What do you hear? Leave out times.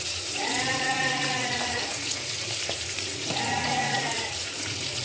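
Salted tilapia frying in oil in a wok, a steady sizzle, while a metal ladle stirs a pot of clear vegetable soup.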